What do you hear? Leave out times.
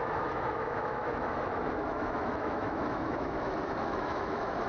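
Airbus Beluga XL's two Rolls-Royce Trent 700 turbofans on landing approach.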